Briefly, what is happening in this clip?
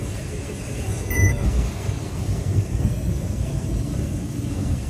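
Car ride heard from inside the cabin: a steady low engine and road rumble.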